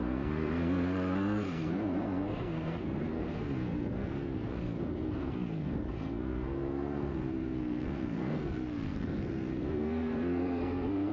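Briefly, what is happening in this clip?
Yamaha YZ250F's 250cc four-stroke single-cylinder engine revving hard and backing off over and over as the motocross bike is ridden round a dirt track, its pitch climbing and dropping with the throttle and gear changes.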